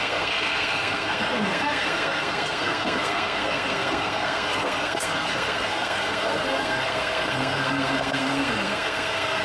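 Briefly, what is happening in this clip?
Sound-equipped On30 model steam locomotives standing on the layout, giving a steady hiss with a faint steady hum.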